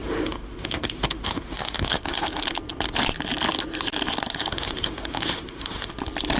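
A foil trading-card pack wrapper is being torn open by hand. About half a second in, a dense, irregular run of crinkling and tearing crackles starts. The wrapper is slow to tear.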